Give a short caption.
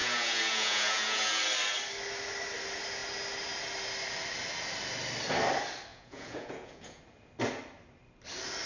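Angle grinder cutting through the sheet steel of a replacement quarter panel, its pitch wavering as the load changes.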